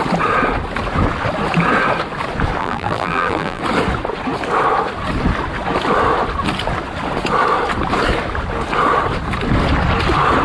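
A racing canoe being paddled hard, with a regular beat of paddle strokes and water washing about every second and a half, over wind on the microphone.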